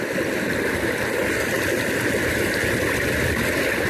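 Water of a small stream flowing steadily, an even rushing sound.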